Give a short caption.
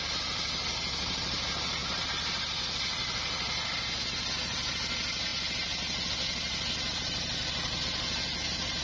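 Engine-driven homemade circular saw bench ripping a gmelina (white teak) log: a steady high hiss of the blade cutting through the wood for almost half the time.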